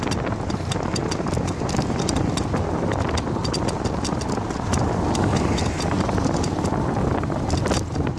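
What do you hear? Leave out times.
Steady road traffic: cars passing on a multi-lane road.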